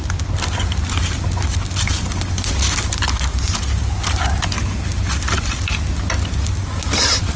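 Small fire of dried grass and twigs crackling, with scattered sharper snaps, some of them louder near the end. Some of the twigs are a little damp.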